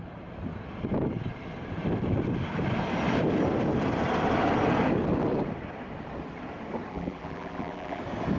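Class 47 diesel locomotive with a Sulzer V12 engine passing close at speed and working hard, with the wheels running on the rails, followed by a Class 68 diesel locomotive. The sound is loudest about two and a half to five and a half seconds in, as the 47 goes by.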